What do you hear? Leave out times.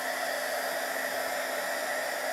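Handheld heat gun blowing steadily: an even rush of air with a constant hum, melting the crayon wax on a shell mosaic pendant so it can be wiped off the stones.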